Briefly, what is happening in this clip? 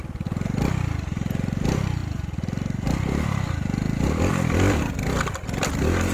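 Small stunt motorcycle's engine running as it is ridden, its pitch rising and falling with the throttle, under heavy wind rush on the rider's camera microphone.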